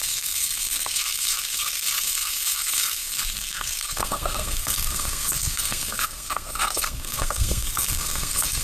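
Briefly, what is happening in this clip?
Pork and vegetables sizzling in a miniature wok while being stir-fried, with a small metal spoon scraping and tapping the pan in quick clicks.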